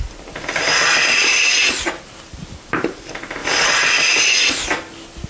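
Harbor Freight No. 33 bench plane taking two long strokes along the edge of a poplar board. Each stroke is a steady hiss of the sharpened blade cutting a shaving, with short knocks as the plane is set down and lifted between strokes.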